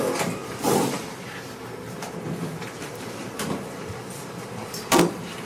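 Students moving about and changing places in a room: footsteps, shuffling and scattered knocks, with one sharp knock about four and a half seconds in.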